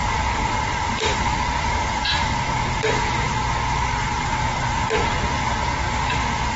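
A pump oil can clicking as it is squeezed to oil the crankshaft: three sharp clicks about two seconds apart, with a softer one between the first two, over near silence with a faint steady hum.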